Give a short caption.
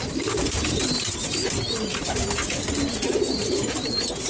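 Domestic pigeons cooing over and over in low, throaty warbles.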